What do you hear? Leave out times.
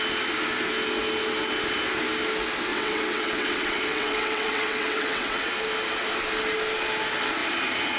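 Hair dryer blowing steadily, an even rushing noise with a steady hum, with a vacuum cleaner running in the background.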